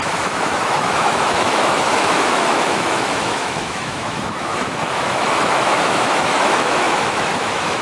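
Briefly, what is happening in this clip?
Sea surf breaking and washing up a sandy beach in slow, rising and falling surges, with wind on the microphone.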